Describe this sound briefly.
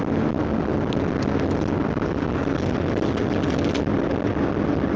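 Engine and road noise inside the cabin of a moving taxi: a steady rumble, with an engine hum that shifts in pitch now and then as the engine speed changes.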